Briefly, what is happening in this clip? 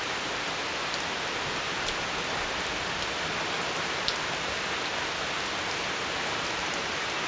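Steady, heavy rain from a thunderstorm, an even hiss with a few sharp ticks now and then.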